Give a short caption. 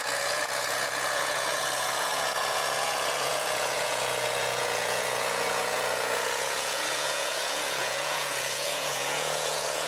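Modified John Deere 5310 tractor's four-cylinder diesel engine running steadily under heavy load as it drags a weighted sled through soil.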